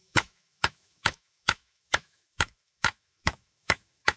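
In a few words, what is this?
chopping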